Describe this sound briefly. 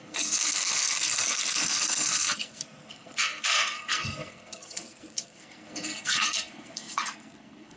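Electric arc welding in a string of short tack welds.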